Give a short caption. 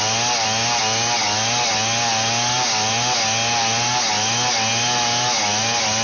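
Two-stroke chainsaw running at full throttle, ripping lengthwise down through a log to cut planks, the engine note wavering quickly up and down under the load of the cut.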